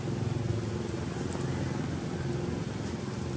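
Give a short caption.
Steady low hum of a running motor, like a vehicle engine idling.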